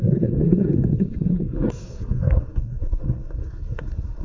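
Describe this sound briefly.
Scuba diving underwater: a diver's regulator breathing, with a steady low rumble of exhaled bubbles.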